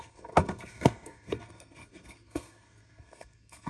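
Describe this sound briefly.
Plastic engine air-filter housing being handled as the new filter is seated: the lid and filter rub and scrape.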